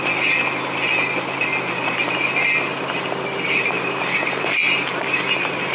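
A walking horse's tack jingling and clinking faintly with its steps, with soft clicks of its hooves and a sharper clink about four and a half seconds in.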